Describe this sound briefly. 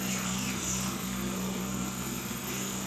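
Mercedes-Benz SL65 AMG twin-turbo V12 idling steadily through a catless 3-inch stainless header-back exhaust with an X-pipe and MagnaFlow mufflers.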